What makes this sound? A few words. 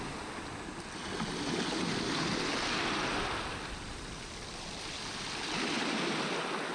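waves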